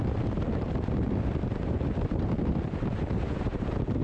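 Wind buffeting the microphone on a ship at sea: a loud, steady low rumble.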